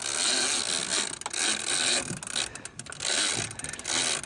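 Shimano Tiagra big-game lever-drag reel being cranked hard to wind in line on a hooked shark, its gears running in uneven bursts with brief pauses between turns.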